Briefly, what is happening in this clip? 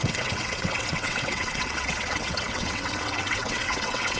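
Water from a garden hose running and trickling into plastic pans as they fill.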